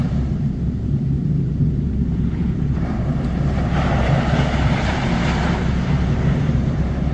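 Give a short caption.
Ambient doom metal intro.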